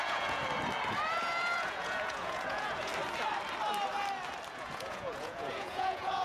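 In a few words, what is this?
crowd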